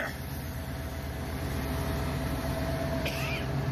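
Diesel locomotive engine idling: a steady low rumble with a faint higher tone held over it for most of the time.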